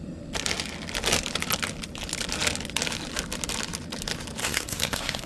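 Plastic instant-ramen packet crinkling and rustling as it is handled and the powdered soup sachet is pulled out. A fast, irregular run of small crackles starts under half a second in and dies away near the end.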